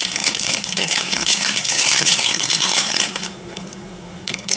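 Plastic packaging crinkling for about three and a half seconds as an antenna is handled out of it, then a few small clicks as its RP-SMA connector is fitted to the meter's port. A steady low hum runs underneath.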